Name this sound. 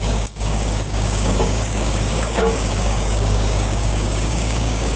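excavator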